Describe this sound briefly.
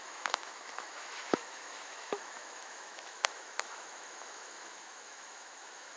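A steady, high insect chorus.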